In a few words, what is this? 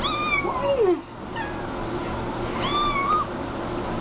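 cat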